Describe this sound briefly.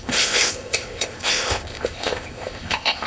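Close-up eating sounds: a person chewing and eating noodles, with sharp clicks of utensils against a dish scattered throughout.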